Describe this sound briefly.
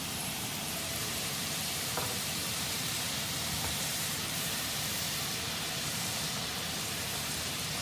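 Fresh-cut potato fries deep-frying in a saucepan of hot oil: a steady sizzle.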